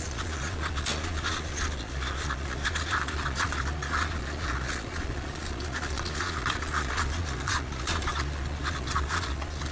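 Thin leather being folded and its tab pushed through a slit by hand: irregular soft scraping and rustling with small clicks as the leather rubs against itself and the fingers, over a steady low hum.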